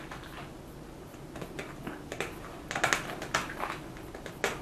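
Kitchen scissors snipping through carp rib bones: a run of sharp, crunching clicks starting about halfway through. The scissors are too weak for the bones.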